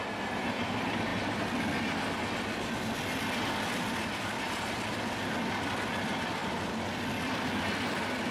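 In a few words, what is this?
train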